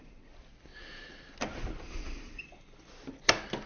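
Light handling and rubbing of plastic model parts, with a few small clicks and one sharp click about three and a half seconds in as a magnetic flap snaps into place on the scale model.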